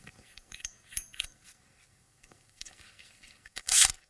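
Small metal clinks and taps as a one-inch hole saw is fitted onto its mandrel by hand, some with a faint metallic ring. A louder burst of rattling comes near the end.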